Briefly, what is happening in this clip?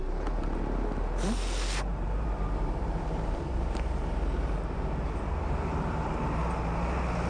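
Motorcycle on the move.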